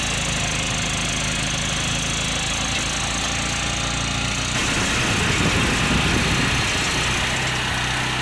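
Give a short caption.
Engine of an agria 2500 two-wheel tractor with a stone burier, running steadily.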